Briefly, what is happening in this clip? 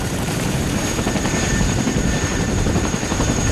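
Boeing CH-47 Chinook helicopter running on the ground, its tandem rotors turning and twin turboshaft engines whining, across several cuts.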